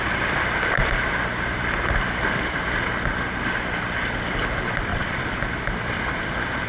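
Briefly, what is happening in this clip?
Kayak paddling on a whitewater river: a steady rush of moving water with a handful of short sharp knocks.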